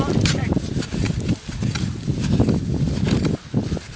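Wind buffeting the microphone, a loud, uneven low rumble, with a voice heard briefly at the start.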